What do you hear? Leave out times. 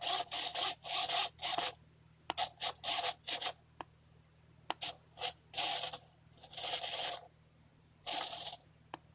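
Two TowerPro SG90 9 g micro servos whirring in short stop-start bursts as their gear motors swing the horns back and forth.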